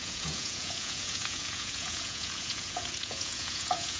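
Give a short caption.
Chopped broccoli, onions and bell peppers sizzling steadily in hot vegetable oil in a cast-iron pot while a wooden spoon stirs them.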